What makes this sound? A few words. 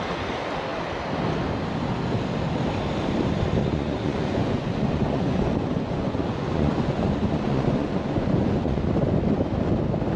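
vehicle wind noise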